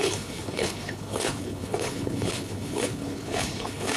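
A person chewing a mouthful of food close to a clip-on microphone, with a steady run of sharp mouth clicks and crunches about once every 0.6 seconds, seven in all.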